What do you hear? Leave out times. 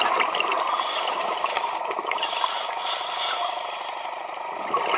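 Underwater recording of a scuba diver breathing through a regulator, with exhaled bubbles rushing and bubbling out.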